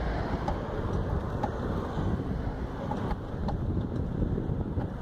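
Wind buffeting the microphone while riding along on a pedal cart, a steady rumble, with road traffic passing alongside.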